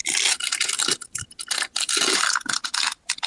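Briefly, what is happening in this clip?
Foil trading-card pack crinkling and tearing as it is handled and peeled open, in many short irregular rustles.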